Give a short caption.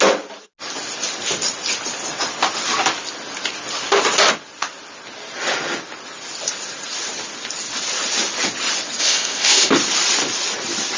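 Kitchen knife cutting raw chicken breast fillet into portions on a plastic cutting board: scattered soft knocks of the blade on the board and wet handling of the meat.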